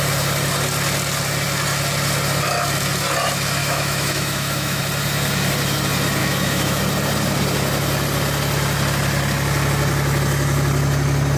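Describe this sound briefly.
Vineyard tractor's engine running steadily under load while it drives a hydraulic KMS Rinklin tunnel leaf trimmer along the vine row, with a constant low hum.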